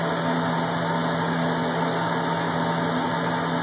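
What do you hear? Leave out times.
Steady low hum with hiss and no distinct events: background noise.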